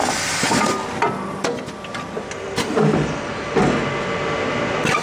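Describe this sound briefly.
Thimonnier SF10 doypack filling and capping machine running: a steady series of metallic clacks and knocks from its moving parts.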